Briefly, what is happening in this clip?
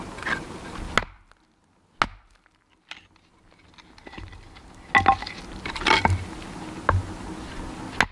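Hatchet splitting firewood into kindling on a wooden chopping stump: a series of sharp, spaced chopping knocks as the blade bites and the wood splits.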